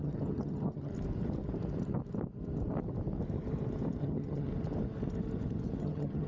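Wind buffeting the microphone of a camera carried on a moving electric unicycle, a steady low rumble with a few scattered clicks and knocks.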